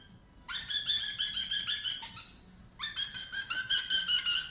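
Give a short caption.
African grey parrot calling.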